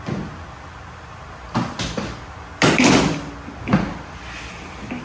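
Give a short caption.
Hollow knocks and scrapes from handling a length of ABS pipe and a can of ABS cement with its dauber on a workbench.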